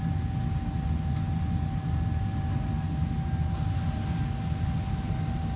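Steady low drone of commercial-kitchen fans and ventilation, with a constant thin hum above it. A faint brief hiss comes about three and a half seconds in.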